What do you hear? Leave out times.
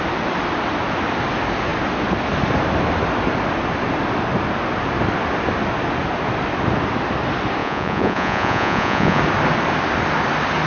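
Heavy storm surf breaking and churning in a steady wash of white water, with wind buffeting the microphone.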